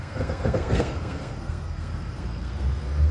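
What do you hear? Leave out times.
Steady low outdoor rumble of vehicles on the nearby road.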